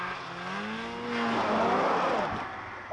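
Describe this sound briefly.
Snowmobile engines revving up and down as sleds ride past on the snow.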